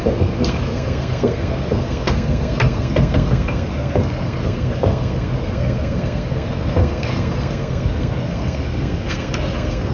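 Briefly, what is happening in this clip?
Starch-coated chicken deep-frying in a wok of hot oil, a steady crackling sizzle.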